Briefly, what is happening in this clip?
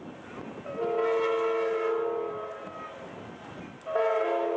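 Amtrak Pacific Surfliner locomotive's multi-note air horn sounding long blasts.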